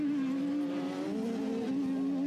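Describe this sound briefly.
Autocross buggy engines racing on a dirt track, revving up and falling back as the cars pass and slide through the corner.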